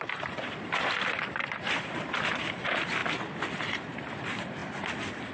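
Footsteps crunching on a shingle beach of loose rounded pebbles, irregular steps about one or two a second, thinning out near the end, over a steady background rush.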